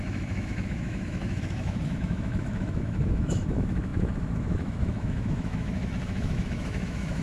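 Small boat's outboard motor running steadily while the boat is underway, a dense low drone with water and wind noise.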